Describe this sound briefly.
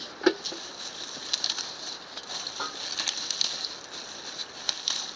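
Cooking over a fire: a steady sizzling hiss with many sharp crackles and pops throughout, as of greens cooking in a hot pan.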